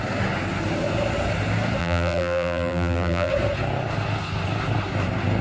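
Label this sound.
truck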